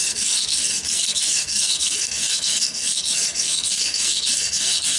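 Steel knife blade scrubbed back and forth on a 600-grit diamond sharpening plate in a steady run of quick, even strokes. The second side of the bevel is being ground to push the burr back across the edge.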